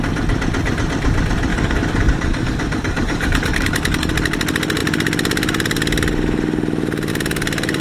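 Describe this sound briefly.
Single-cylinder diesel engine of a Kubota RT120 walking tractor running hard under heavy load as it hauls a loaded rice trailer through deep mud.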